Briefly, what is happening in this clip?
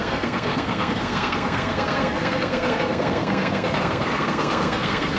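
Two C2-class narrow-gauge steam locomotives drawing near.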